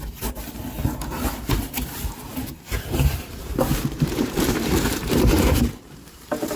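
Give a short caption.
A cardboard box being opened and a full-size football helmet in a clear plastic bag slid out, with irregular crinkling of the plastic and rustling and scraping of the cardboard.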